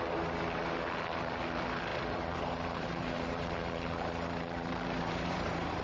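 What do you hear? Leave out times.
Bell 206L LongRanger helicopter hovering low, its single turbine engine and rotor running loud and steady.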